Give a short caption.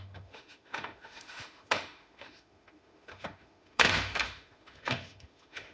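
The plastic top case of an HP ProBook 450 G1 laptop being pried apart with a plastic opening tool: irregular clicks and snaps as the case clips release, with rubbing and a few louder knocks as the shell is worked loose and handled.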